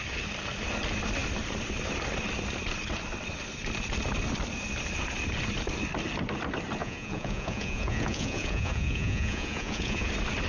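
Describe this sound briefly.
Mountain bike descending a rocky dirt trail at speed: tyres rumbling over dirt and stones, the bike rattling and knocking over bumps, and wind buffeting the microphone. A steady high buzz runs under it.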